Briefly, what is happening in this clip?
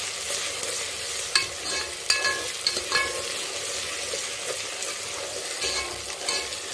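Chopped onions and ginger-garlic paste sizzling in hot oil in an aluminium pressure cooker, stirred with a steel spoon that scrapes against the pot.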